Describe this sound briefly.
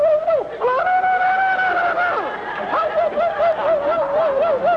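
Men's voices yelling a mock war whoop: long high cries, some held at one pitch and some warbling rapidly up and down.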